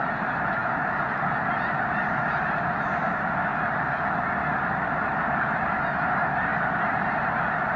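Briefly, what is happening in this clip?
A massive flock of snow geese calling, countless overlapping honks blending into a steady, unbroken din.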